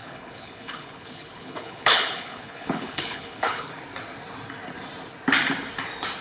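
Irregular sharp knocks and clatters of a kitten pawing and climbing at a gold-coloured footed pedestal tray holding a phone. The two loudest hits come about one and a half seconds in and about five seconds in, with smaller taps between.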